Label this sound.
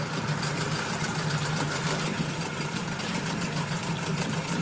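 outboard motor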